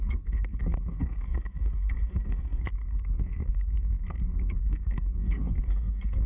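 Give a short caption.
Wind rushing over an action camera's microphone as a mountain bike descends a dirt singletrack fast: a loud, steady low rumble. Brief knocks and rattles come through as the bike runs over rough ground.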